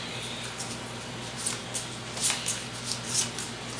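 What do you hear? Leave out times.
A small handful of Pokémon trading cards being shuffled by hand: irregular soft flicks and clicks as the cards slide and tap against each other.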